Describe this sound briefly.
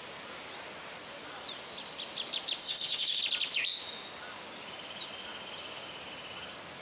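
Birds calling over a steady background hiss.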